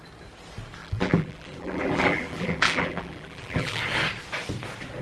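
A series of knocks and clatters of things being handled, with a cupboard door opening and closing among them.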